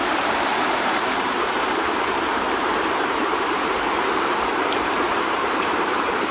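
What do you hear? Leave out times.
Shallow river flowing over stones, a steady rush of water.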